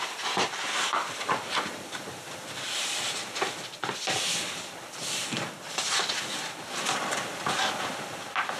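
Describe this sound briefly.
A sheet of paper being folded and creased by hand: soft rustling with many irregular sharp crinkles and small taps.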